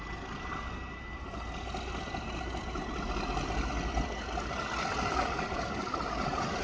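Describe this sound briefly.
Class 37 diesel locomotive with its English Electric V12 engine running as it hauls a train in, growing steadily louder as it approaches.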